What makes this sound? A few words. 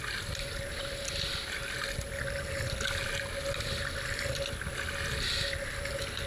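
kayak paddling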